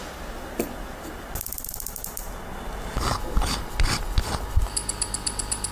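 Steel watch case parts being handled, with a quick run of about ten sharp clicks and then a few scattered knocks. Near the end a Rolex Submariner's movement ticks evenly at about eight beats a second, its 28,800-beat rate, picked up by a timegrapher.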